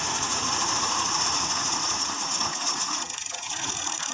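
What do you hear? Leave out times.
Fiat 480 tractor's three-cylinder diesel engine running steadily under load while its front-mounted reaper cuts standing wheat, with a continuous mechanical clatter from the reaper's reciprocating cutter bar.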